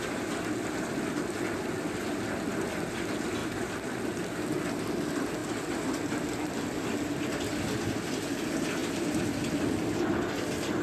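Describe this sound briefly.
Heavy rain falling steadily on a wet street and pavement.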